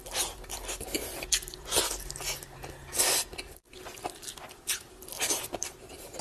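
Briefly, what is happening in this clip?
Close-up eating sounds of a man chewing and smacking mouthfuls of chicken curry and rice, with wet, sticky sounds of fingers mixing rice into curry between bites: a run of irregular short smacks and clicks.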